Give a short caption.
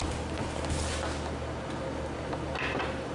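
Scattered clicks and knocks as the control buttons on a Bionaire tower air purifier are pressed and the camera is handled.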